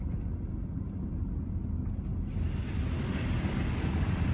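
Low, steady vehicle rumble heard from inside the cab. About two and a half seconds in, a rushing hiss of water joins it as the tyres drive into floodwater covering the road.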